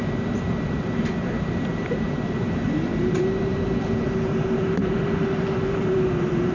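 Steady cabin hum inside an Airbus A380 as it stands holding on the taxiway, with a thin high tone running through it. About two and a half seconds in, a humming tone rises and then holds steady, and about two seconds later comes a single sharp click.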